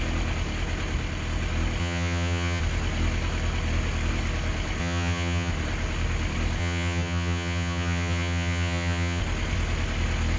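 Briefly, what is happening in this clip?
Kawasaki Zephyr 1100's air-cooled inline-four, fitted with a Wyvern titanium exhaust, idling steadily.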